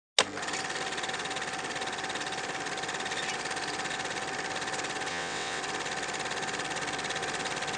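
A sharp click about half a second in, then a small machine running steadily with a fast, fine rattle and a steady whine.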